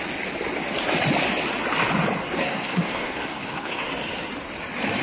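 Small waves washing and splashing against a rocky shore, swelling noticeably about a second in and again near the end.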